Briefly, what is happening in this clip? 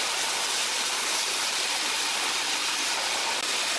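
Bench-top band saw running and cutting along a wooden board: a steady, even hiss and whir of the blade through the wood.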